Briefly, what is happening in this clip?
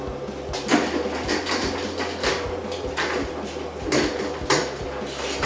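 Trolley blocks rolling on skateboard bearings along a steel Unistrut ceiling track as a hanging bike is pushed along it. There is a rolling rattle with several sharp clunks from the hook and bike.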